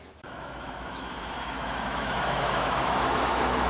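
A motor vehicle driving past on the road, its engine and tyre noise swelling to a peak about three and a half seconds in and then starting to fade.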